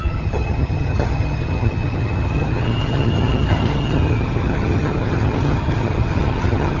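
New York City subway train pulling away along elevated steel track: a steady low rumble of the wheels on the rails, with high wheel squeal held as one tone at a time, stepping up in pitch about two and a half seconds in and down again a second or so later.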